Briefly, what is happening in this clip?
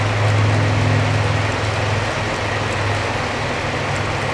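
G scale model freight trains rolling along garden railroad track, a steady clatter of wheels.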